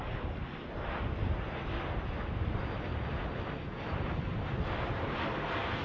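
A four-engined BAe 146-family regional jet passing low overhead with its landing gear down: a steady rush of jet noise, with wind buffeting the microphone.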